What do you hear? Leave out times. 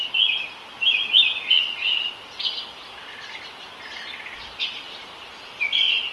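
Dawn chorus of songbirds: short high chirps and trilled phrases follow one another with brief gaps, over faint steady background noise.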